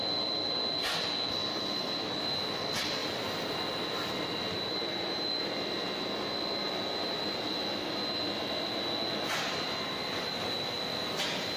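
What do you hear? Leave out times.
Extruded snack-flake production line running.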